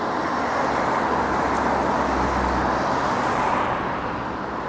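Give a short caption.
A car driving past on the street.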